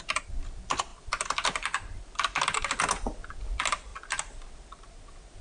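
Typing on a computer keyboard: quick bursts of keystroke clicks with short gaps between them, and a lull about four and a half seconds in before a last burst.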